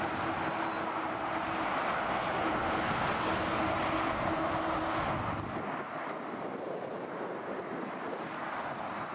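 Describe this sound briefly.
Heavy lorries and cars passing on a dual carriageway below: a steady rush of tyre and engine noise.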